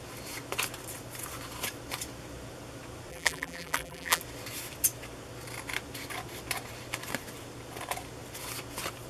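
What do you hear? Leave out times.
Scissors snipping through manila tag card stock in short, irregular cuts, with paper rustling and handling.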